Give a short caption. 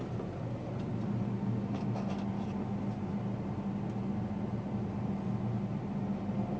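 John Deere 8130 tractor's diesel engine running steadily, heard from inside the cab.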